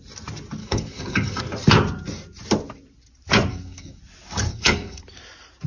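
A truck service-body compartment door being shut and its paddle-handle latch worked: a series of metal thunks and clunks, the loudest about two, three and a half and five seconds in.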